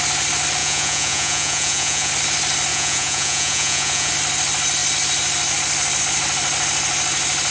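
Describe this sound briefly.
Band sawmill running steadily with a constant machine hum, its blade cutting lengthwise through a young teak log.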